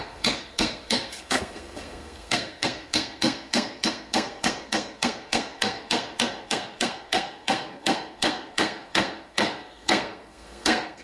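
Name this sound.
hammer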